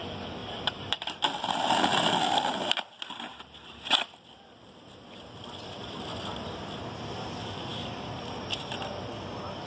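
Skateboard wheels rolling over rough stone paving, a steady grinding rumble that builds slowly through the second half. Earlier there are a few sharp clacks of the board, the loudest a little past three and a half seconds in.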